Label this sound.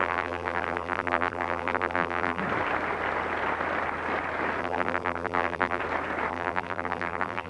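audience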